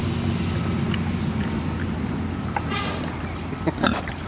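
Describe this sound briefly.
Large pigs eating strawberries: chewing and smacking.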